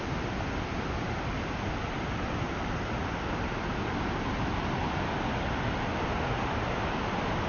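Shallow stream rushing in whitewater over flat rock ledges: a steady, even rush of water.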